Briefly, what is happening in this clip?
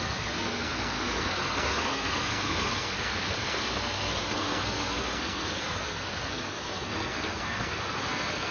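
Postwar Lionel O-gauge NW2 switcher train running on three-rail tinplate track: a steady rumble and whir of motor and wheels that swells and eases as the train comes nearer and moves away.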